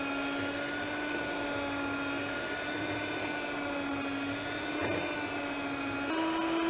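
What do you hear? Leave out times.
Electric hand mixer on low speed beating a runny batter.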